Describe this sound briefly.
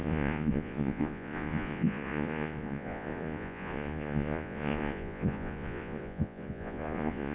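Footsteps crunching and knocking irregularly on a rocky mountain path, with wind gusting over the microphone.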